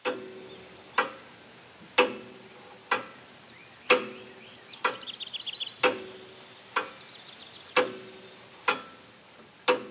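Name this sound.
clock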